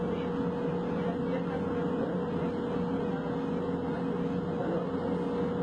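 Light-rail carriage running, heard from inside: a steady rumble of the moving train with a constant hum held at one pitch throughout.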